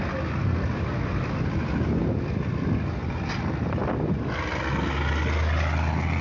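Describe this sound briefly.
Continuous engine drone from a helicopter and boats working a tuna purse-seine set at sea.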